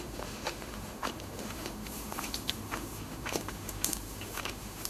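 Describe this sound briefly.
A person chewing a bite of sushi roll made with shrimp and red fish, the mouth giving frequent small clicks and soft crunches.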